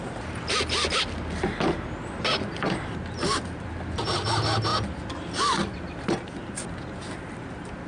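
Cordless drill driving screws into flat-pack furniture panels in several short bursts, with rubbing and knocks from the panels being handled in between.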